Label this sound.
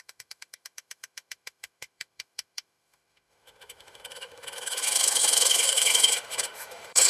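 belt sander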